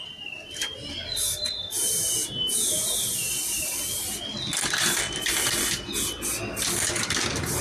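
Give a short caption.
Aerosol spray paint can hissing in repeated bursts, some short and some longer, as outline lines are sprayed onto a wall.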